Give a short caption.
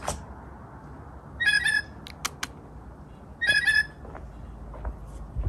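Blue jay calling from the treetops.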